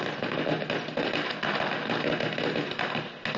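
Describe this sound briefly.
A traca, a string of firecrackers laid on the ground, going off in a rapid, continuous run of sharp bangs.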